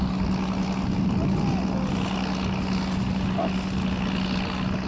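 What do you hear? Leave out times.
Open-field ambience: wind noise on the microphone over a steady low hum, with faint voices of field workers in the background.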